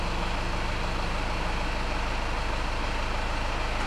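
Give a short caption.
Tractor diesel engine running steadily, with a few knocks.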